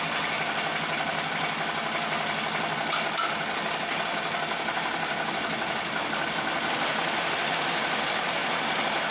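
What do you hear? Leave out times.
Melco EMT16X multi-needle embroidery machine starting up and stitching steadily through a hooped beanie cuff.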